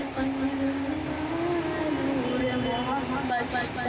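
A boy singing a naat without accompaniment, drawing out long held notes that step slowly up and down in pitch, with no clear words.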